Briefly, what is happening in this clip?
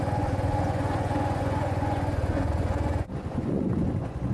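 A vehicle driving on a dirt road.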